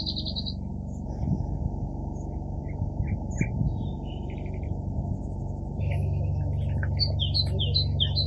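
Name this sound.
bird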